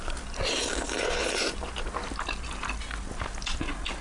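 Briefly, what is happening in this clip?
Close-miked chewing of crunchy cabbage kimchi and noodles: many small wet crunches and mouth clicks.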